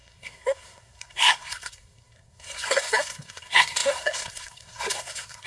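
Bathwater splashing in a tub in several short bursts as a person is washed by hand.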